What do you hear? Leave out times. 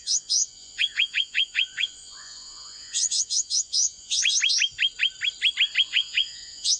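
Javan leafbird singing: repeated quick chattering trills of about ten sharp notes each, with thin high whistles between them, over a steady high tone.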